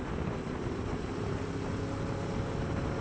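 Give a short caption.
Kawasaki Versys 650's parallel-twin engine running while the bike is under way, mixed with wind rushing over the microphone.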